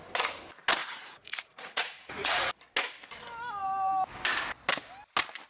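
Skateboard on concrete: a string of sharp cracks and clacks as the board is popped, lands and slaps down, with wheels rolling between the hits. A short high wavering squeal sounds about three and a half seconds in.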